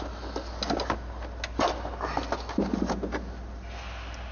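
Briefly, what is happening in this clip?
Plastic knocks, clicks and rubbing from a cold air intake's airbox and intake tube being worked loose and lifted out of an engine bay.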